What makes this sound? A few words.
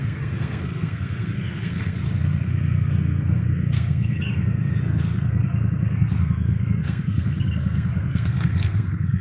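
engine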